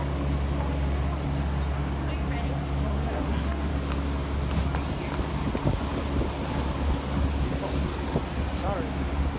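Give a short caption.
Busy store checkout: voices talking in the background over a steady low hum, with intermittent rustling and clicks as plastic shopping bags are handled.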